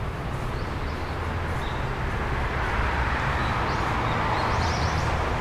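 Downtown street ambience: a steady low traffic rumble, with a vehicle passing about two to four seconds in and a few short high chirps.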